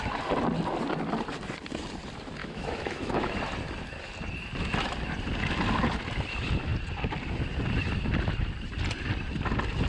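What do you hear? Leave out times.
Propain Tyee mountain bike riding fast down a dirt singletrack: wind rushing over the microphone with tyres rolling on dirt and the bike rattling and knocking over bumps.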